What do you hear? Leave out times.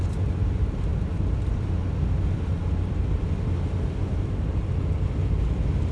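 Steady low rumble of a vehicle's engine and tyres on a snow-covered road, heard from inside the cab.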